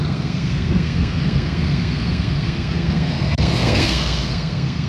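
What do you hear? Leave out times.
Steady road and engine rumble of a moving car heard from inside the cabin, with the rushing noise of vehicles passing several times.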